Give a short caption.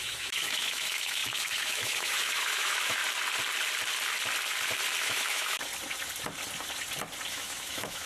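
Chef's knife striking a wooden cutting board as carrot is sliced and red chillies are chopped.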